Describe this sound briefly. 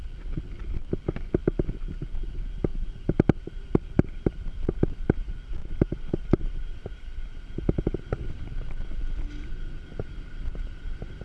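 Wind buffeting the microphone as a low, steady rumble while riding a mountain bike on a paved road, with irregular clicks and rattles from the bike and its mounted gear over the road surface.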